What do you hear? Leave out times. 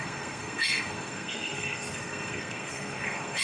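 Two-week-old Siberian husky puppies squeaking and whimpering as they nurse: about four short high-pitched cries.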